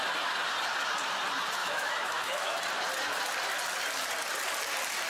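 Studio audience applauding, a steady dense clapping that starts right after the punchline.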